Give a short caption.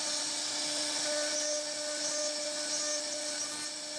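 CNC router spindle running with a steady whine as its bit carves relief patterns into a wooden door panel, with the rough, hissing noise of the cut over it. The level dips briefly here and there as the tool moves along its path.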